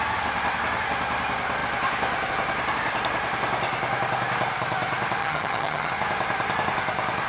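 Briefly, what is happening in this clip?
Honda Shadow ACE 750's V-twin engine idling steadily.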